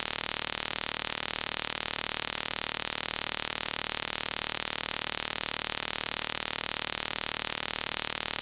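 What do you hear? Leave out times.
Steady, even hiss of static or white noise, strongest in the highs and unchanging, with no other sound in it.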